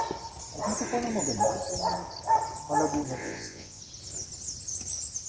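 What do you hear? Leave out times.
A faint, steady high-pitched chirping chorus of forest wildlife runs throughout.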